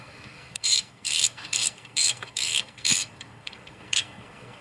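Hand socket ratchet with a 12 mm socket clicking as a bolt is loosened, in about six short back-and-forth strokes, ending about three seconds in, with one faint click near the end.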